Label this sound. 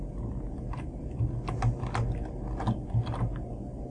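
computer keyboard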